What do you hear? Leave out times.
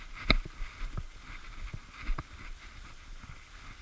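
Footsteps through snow heard on a body-worn camera.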